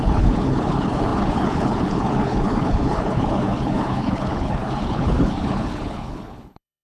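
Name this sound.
tractor engine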